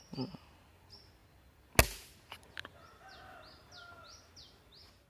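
A single sharp crack of a Sharp Tiger pump air rifle firing about one and a half seconds in, the shot that hits the squirrel. Short, high, down-slurred chirps repeat before and after the shot.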